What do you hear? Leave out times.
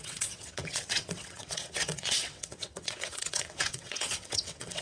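Hands stretching and pressing soft fluffy slime, making irregular sticky clicks and small pops.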